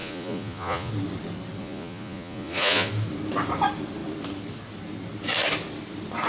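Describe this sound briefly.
A few short, sharp clicks and scratches from hand work on a spray-paint painting.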